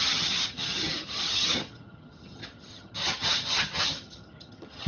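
A sanding block rubbed by hand over the chalk-painted edge of a wooden tray: scratchy back-and-forth strokes in two runs, with a pause of about a second near the middle.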